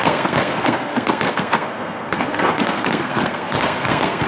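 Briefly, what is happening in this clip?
Aerial firework shells bursting in a dense finale barrage.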